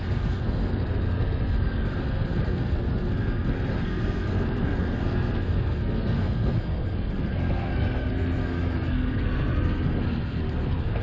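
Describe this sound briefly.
ATV engine running steadily under load as it climbs a rough, rocky track, heard from the rider's seat.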